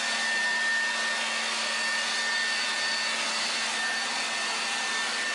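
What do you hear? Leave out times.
Electric leaf blower running with a high motor whine.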